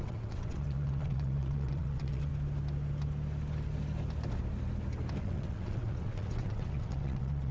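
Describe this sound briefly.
Chevrolet S-10 Blazer's engine running steadily, heard inside the cab while it drives a rutted dirt trail, its pitch shifting slightly a couple of times. Scattered clicks and rattles from the truck's body and interior over the bumps.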